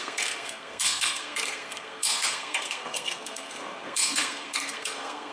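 Sharp metallic clicks from a hand torque wrench on a car's wheel nuts, about eight, several in quick pairs. Each click marks a nut being re-checked for tightness by hand after a tyre change.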